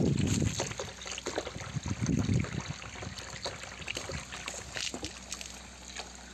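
A steady stream of water from a 24 V DC pump's delivery hose pouring and splashing into a tub of water. Two brief low rumbles on the microphone come within the first three seconds.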